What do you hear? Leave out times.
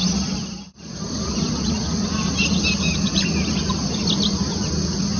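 Outdoor ambience: a steady high drone of insects with small birds chirping and calling on and off over it, above a low steady hum.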